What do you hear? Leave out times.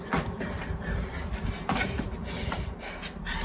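A person doing burpees on an exercise mat over paving slabs: scattered thuds and slaps as hands and feet land.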